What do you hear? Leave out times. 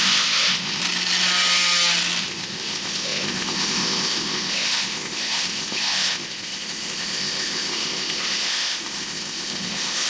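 Centrifugal juicer running steadily, still grinding fruit.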